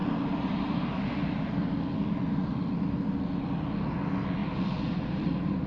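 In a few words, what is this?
airplane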